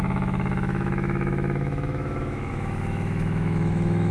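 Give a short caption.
Twin-turbo 427 cubic inch LS-based V8 of a Buick Skylark, heard from inside the cabin while driving.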